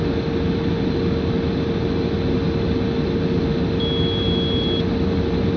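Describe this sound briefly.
Instant Vortex Mini air fryer's fan running with a steady hum.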